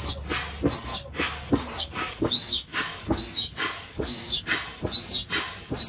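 Manual air pump inflating a KingCamp inflatable couch sofa. With each stroke there is a short knock and then a squeaky rush of air that rises and falls, a little more than one stroke a second.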